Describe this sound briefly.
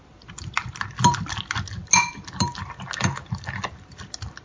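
Metal fork stirring raw eggs into ground beef in a ceramic bowl, clinking against the bowl in quick irregular taps that ring briefly.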